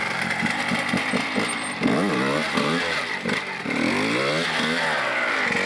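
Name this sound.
motorcycle engine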